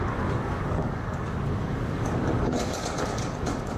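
A steady low rumble of background noise, with faint small clicks about two and a half seconds in from a rubber O-ring being worked onto a carburettor choke plunger by hand.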